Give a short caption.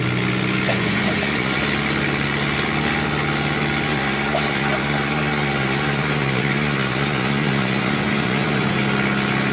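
Farmall Super M tractor engine running steadily under load while pulling a weight-transfer sled.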